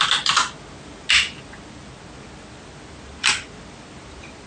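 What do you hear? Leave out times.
Computer keyboard keys being pressed.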